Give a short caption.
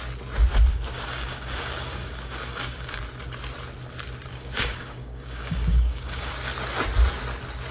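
Plastic bubble wrap crinkling as hands pull it open around a box. A few dull thumps and a couple of sharp clicks come from the box being handled.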